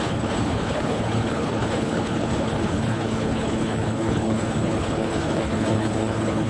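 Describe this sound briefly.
Pilatus Porter's engine and propeller heard from inside the cockpit, running steadily through landing and rollout.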